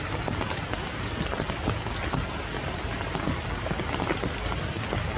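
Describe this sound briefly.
Steady rain falling on forest leaves, an even hiss with many separate drops hitting close by.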